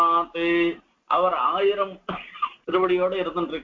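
Only speech: a man giving a religious discourse in Tamil, in short phrases with brief pauses.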